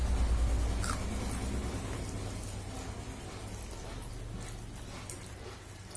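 A person eating by hand, with chewing and short, wet mouth clicks scattered through. Under it runs a low rumble that is loudest about half a second in and fades away over the next few seconds.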